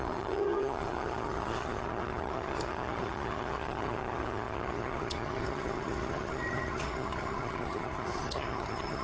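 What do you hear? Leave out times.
Engine and road noise of a DAF DB250LF double-decker bus on the move, heard from inside the lower deck.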